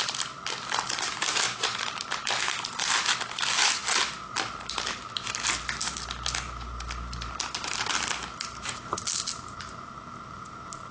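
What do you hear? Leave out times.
Plastic candy wrappers crinkling in repeated bursts as fun-size M&M's and Snickers packs are handled and a fun-size M&M's pack is pinched and torn open.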